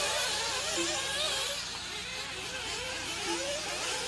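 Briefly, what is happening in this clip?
Several nitro RC buggy engines buzzing at a high pitch, their pitches rising and falling as they rev and ease off around the track.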